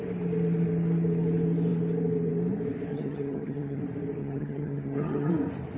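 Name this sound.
jet ski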